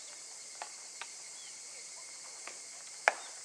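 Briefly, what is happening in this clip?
Steady high drone of summer insects, with about a dozen scattered sharp knocks.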